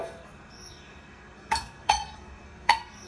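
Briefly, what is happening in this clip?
A metal measuring cup clinking against the rim of a glass jar as soaked fruit is scooped out, six sharp clinks spread irregularly, two of them close together, with soft thuds of the fruit between.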